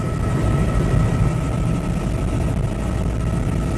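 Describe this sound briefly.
Helicopter in cruise flight heard from inside the cabin: loud, steady rotor and engine noise, with a constant high whine over it.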